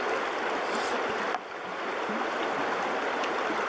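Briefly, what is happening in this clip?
Shallow rocky river running steadily over stones, a constant rushing of water. A few faint clicks sit on top of it, and one sharp click comes late on.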